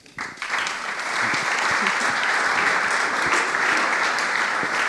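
Audience applauding by hand, starting about half a second in and holding steady.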